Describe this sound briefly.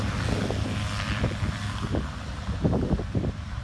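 Autogyro's engine and pusher propeller running with a loud, steady low hum as it passes close.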